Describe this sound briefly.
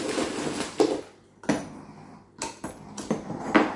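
Pieces of ceramic filter media clinking and clattering against each other and the tray as they are put by hand into a Bakki shower tray, in irregular clusters of knocks.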